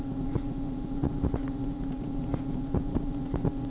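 Steady hum with a handful of irregular sharp clicks and pops over it: the recording's own background noise, also present under the narration.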